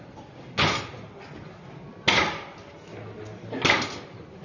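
Sharp knocks with a short metallic ring, at an even slow pace of about one every second and a half, from penitents' processional staffs striking the street pavement in time with the procession's measured step.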